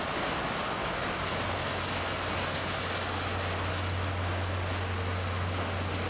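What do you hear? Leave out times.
Inside a moving R68 New York City subway car: the steady running noise of the train travelling along the track.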